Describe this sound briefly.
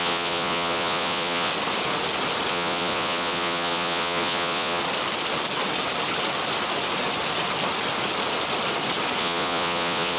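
Steady rain pattering on a car's roof and windshield, heard from inside the cabin, with now and then a sharper drop ticking.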